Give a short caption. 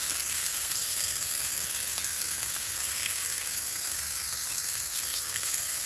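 Thick fish steaks sizzling steadily on a ridged griddle plate over a portable gas stove.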